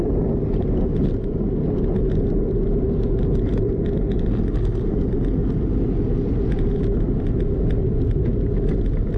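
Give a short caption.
Bicycle riding through city traffic with the camera mounted on it: a steady rumble of tyres on asphalt and wind on the microphone, with a constant mid-pitched hum and a few faint ticks.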